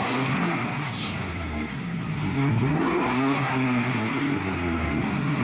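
Nissan Xterra's engine revving hard and dropping back, climbing about three times, as the SUV stuck in deep mud tries to drive free.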